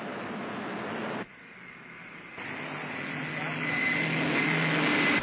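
Piston aircraft engines droning, with a sudden drop in level about one and a half seconds in. The sound then swells for about three seconds, with a steady low hum and a high whine, and cuts off abruptly near the end.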